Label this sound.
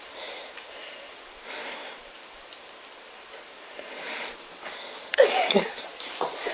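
sniff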